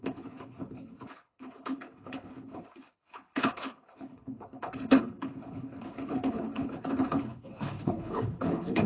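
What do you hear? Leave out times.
Screws being threaded by hand into the exhaust-port mounting plate on a CO2 laser's sheet-metal cabinet: rubbing and scraping of fingers and parts, with many small irregular clicks and a couple of short pauses.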